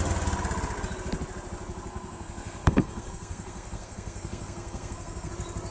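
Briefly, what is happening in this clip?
A steady motor-engine drone.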